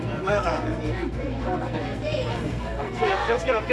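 Studio chatter: several voices talking and calling out over one another, over a steady low hum.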